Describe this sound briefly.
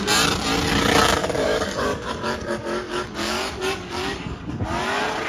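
Drift car's engine revving hard, its pitch sweeping up and down over and over as the car is kept sliding sideways.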